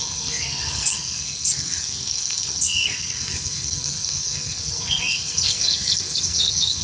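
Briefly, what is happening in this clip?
Small songbirds chirping in short quick runs of notes, with scattered single calls, over a steady high-pitched drone of insects and a low rumble.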